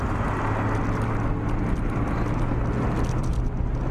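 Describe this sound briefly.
A car accelerating hard at speed, with a steady engine note and heavy road and wind noise.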